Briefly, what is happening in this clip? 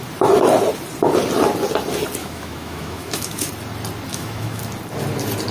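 A wooden spatula working soft mashed abgoosht meat and potatoes onto an enamel plate: quiet squishing and light clicks.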